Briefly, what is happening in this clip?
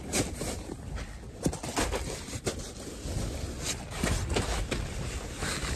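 Strong wind rumbling on the microphone, with repeated short rustles and flaps of tent fabric and gear being handled.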